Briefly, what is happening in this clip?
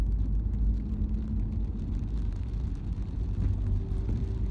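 Car cabin noise while driving on a wet road: a steady low rumble of engine and tyres, with faint scattered ticks of rain on the windscreen.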